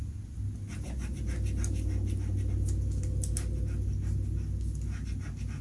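Pastel pencil scratching across paper in many short, quick strokes, starting about half a second in, over a steady low hum.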